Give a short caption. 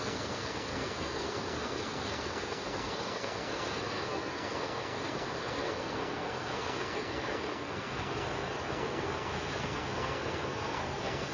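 Freight cars rolling past close by: a steady rumble and clatter of steel wheels on rail.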